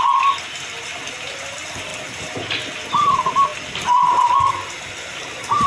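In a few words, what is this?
dove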